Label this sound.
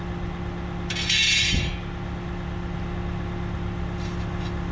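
loader engine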